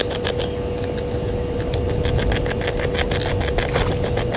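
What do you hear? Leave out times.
Outdoor waterhole ambience.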